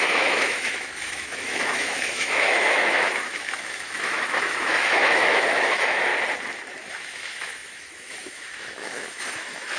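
Edges scraping and hissing across snow during a descent, swelling and fading in waves with the turns, with wind buffeting the microphone.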